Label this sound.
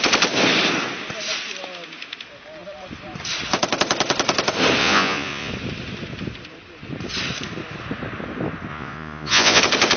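machine gun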